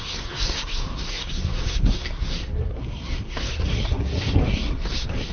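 Rhythmic rubbing or scraping, about three strokes a second, over a low rumble of wind on the microphone.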